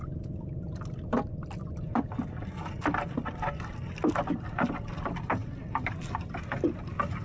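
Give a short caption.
Wet gill net being hauled by hand over the side of a wooden outrigger boat: water splashing and dripping off the net, with irregular sharp knocks and clatters as it drags over the hull, over a steady low hum.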